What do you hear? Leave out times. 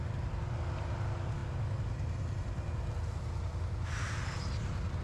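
Can-Am Outlander 1000 XMR ATV's V-twin engine running steadily.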